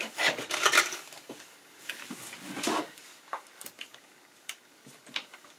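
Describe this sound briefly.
Handling noises from PVC conduit and its clamps being worked into place against a wooden wall.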